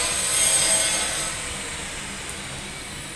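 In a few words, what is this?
power tool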